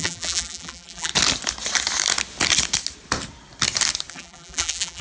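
Foil wrapper of a Panini Prizm basketball card pack crinkling and tearing as it is handled and opened, in irregular sharp crackles.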